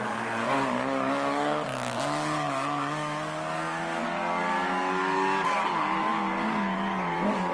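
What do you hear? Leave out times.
Rally cars' engines revving hard through a hairpin, one car after another. The pitch rises and falls with each lift and gear change.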